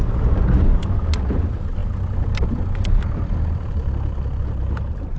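Small motorboat's engine running over choppy water, a steady low rumble that eases off near the end, with a few sharp knocks.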